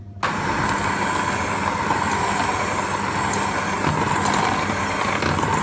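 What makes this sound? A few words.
hand mixer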